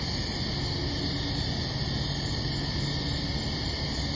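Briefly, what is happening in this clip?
Night insect chorus.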